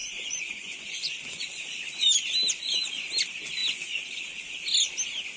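A crowd of young chicks peeping continuously, with a few louder, sharper cheeps about two and a half seconds in and again near five seconds.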